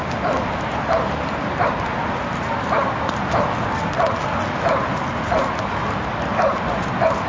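Young dog barking steadily and rhythmically, about three barks every two seconds, at a helper in a padded bite suit, holding him in place with its barking as in a protection-sport bark-and-hold.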